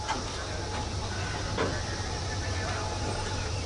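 Steady low background rumble with faint voices in the distance and a single sharp click a little under two seconds in.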